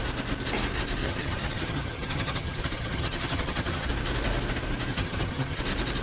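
Paper blending stump (tortillon) scrubbed back and forth over a paper drawing tile to blend the shading. It makes a faint, dry scratching that comes in several bursts of rapid strokes.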